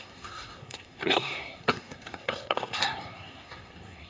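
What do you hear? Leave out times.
Metal spatula scraping and clinking against an iron kadai as coriander seeds are dry-roasted and stirred, in many irregular strokes.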